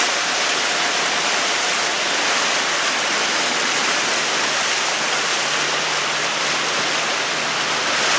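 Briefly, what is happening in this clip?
Steady rushing hiss of water moving past the hull of a boat under way, with no speech.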